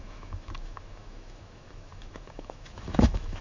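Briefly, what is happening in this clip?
Cats playing with a string toy.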